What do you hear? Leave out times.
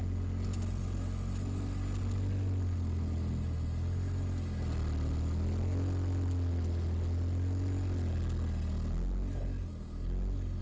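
Polaris RZR side-by-side's engine running loud in the open cab while rock crawling, its revs rising and falling in slow swells as the throttle is worked over the rocks.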